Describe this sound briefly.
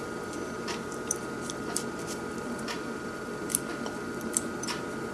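Scattered small plastic clicks and taps as fingers work a tiny DCC decoder plug onto a model locomotive's circuit-board pins, a fiddly fit that has to be fought into place. A steady faint hum runs underneath.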